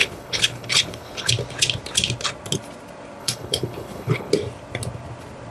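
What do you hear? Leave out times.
Hex key turning a small screw in the Planet Eclipse CS3 paintball marker's frame.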